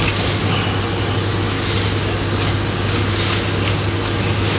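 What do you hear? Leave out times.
A fin comb drawn through the bent metal fins of a chiller's condenser coil, giving irregular short scratchy clicks as it straightens the fins, over a steady low hum.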